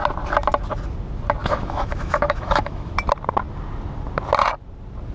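Irregular sharp clicks and light clinking taps, a few a second, with a longer scraping burst a little before the end, after which it drops suddenly to a quiet hush.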